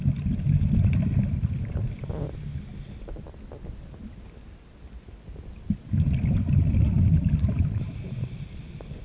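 Scuba diver breathing through a regulator underwater: two long exhalations of bubbles rumbling past the camera housing, with quieter inhalations between them.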